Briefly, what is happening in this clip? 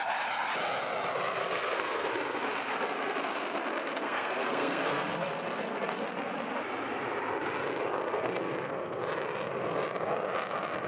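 Dassault Rafale's twin Snecma M88 turbofans at high power, on afterburner, during display passes. The jet noise sweeps and wavers in pitch as the aircraft moves past.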